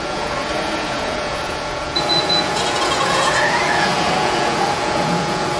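Electric joint motors of an HRP-5P humanoid robot whining as it lifts a sheet of gypsum board, over a steady mechanical hum. The whine gets louder about halfway through, with a brief high tone and pitches that rise and fall as the arms move.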